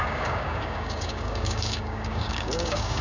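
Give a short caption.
Steel tow safety chain clinking and rattling as its links are gathered up and handled, in short bunches of clinks, over a low steady rumble.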